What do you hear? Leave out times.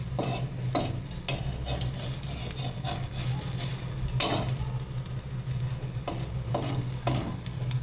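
Oil sizzling in a steel kadai as a lump of yellow vegetable mixture shallow-fries, with repeated sharp clicks and scrapes of a spatula against the pan as it is turned.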